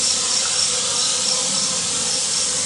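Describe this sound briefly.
Honeybees flying around an opened top-bar hive, a faint steady hum. Many bees are in the air because the hive has no entrance open yet.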